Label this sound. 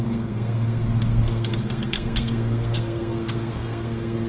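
EGR valve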